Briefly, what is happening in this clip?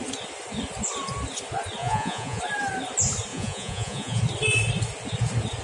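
Birds chirping faintly in the surrounding trees.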